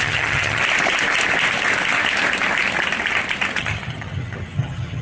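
Audience applauding, dying away after about four seconds, followed by a few low thumps near the end.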